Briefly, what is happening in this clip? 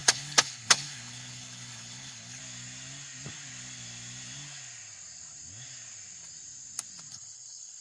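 Sharp knocks and taps of a machete striking bamboo and of split bamboo slats clattering together as they are laid out, coming in short clusters. A steady high-pitched insect drone runs underneath.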